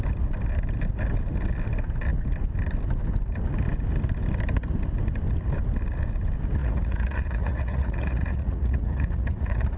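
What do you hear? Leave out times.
Steady, loud rush of airflow across the microphone of a camera mounted on a hang glider's wing in flight, mostly low and rumbling, with no pauses.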